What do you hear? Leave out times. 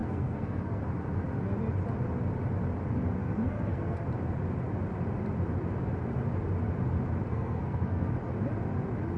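Steady road and engine noise heard from inside a car's cabin as it drives along a snow-covered street.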